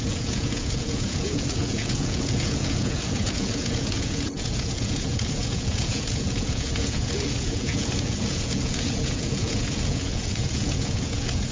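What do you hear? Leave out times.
Wood fire burning in a fireplace: a steady hiss and low rumble with scattered small crackles and pops.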